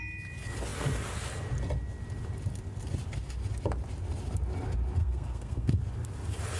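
Metal tool handling under a car: a sharp clink just after the start that rings briefly, then scattered small clicks and scrapes over a steady low rumble.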